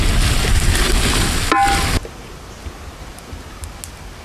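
Sliced onions sautéing in hot oil in a large metal pan, sizzling and scraped by a metal spatula, with a brief squeak near the middle. After about two seconds the sound cuts off abruptly to a much quieter background.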